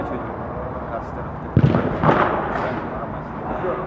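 Two sharp thumps about half a second apart, near the middle, over steady background noise.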